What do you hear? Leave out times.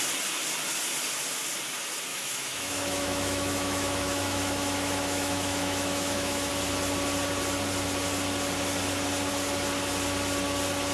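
Steady hissing rush of water flowing into the septic tank compartments.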